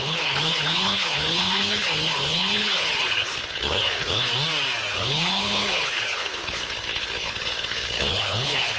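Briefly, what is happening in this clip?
Two-stroke chainsaw revved in quick, repeated throttle blips, its pitch rising and falling over and over.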